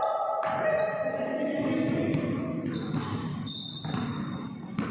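Basketball bouncing on a wooden gym floor, several sharp knocks in a large hall, with players' voices near the start and thin high squeaks in the second half.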